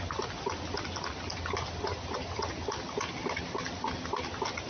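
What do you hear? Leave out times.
Red fox eating.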